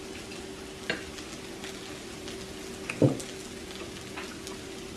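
Food sizzling on a Lao tabletop barbecue grill, a steady frying hiss with a few light clicks and one short, louder sound just past three seconds in.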